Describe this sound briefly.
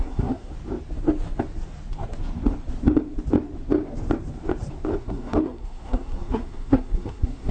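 Close-miked crunching and chewing of dry yellow clay: a steady run of sharp crunches over low, wet chewing thumps.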